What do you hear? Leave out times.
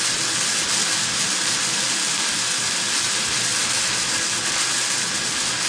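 Sliced onions sizzling steadily in a little oil in a frying pan on a gas hob, just starting to cook.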